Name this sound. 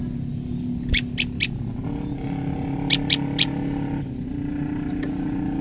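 tailorbird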